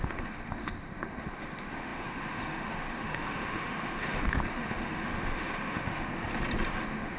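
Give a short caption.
Honda scooter riding down a steep street.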